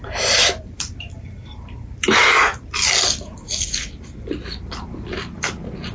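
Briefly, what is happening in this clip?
Someone eating pani puri: crisp hollow puri shells bitten and chewed, with many small crunching clicks and a handful of louder bites spread through.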